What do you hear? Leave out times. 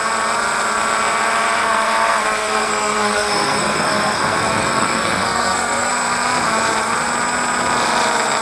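DJI Phantom quadcopter's electric motors and propellers whining steadily in flight, heard up close from the drone itself. Several tones waver up and down together as the motors change speed to manoeuvre.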